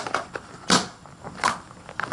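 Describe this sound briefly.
Model-train box and packaging being handled: a string of short rustles and clicks.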